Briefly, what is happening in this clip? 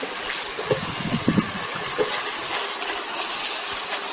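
Tomato, onion and garlic stew base sizzling steadily in a nonstick frying pan while a spatula stirs through it.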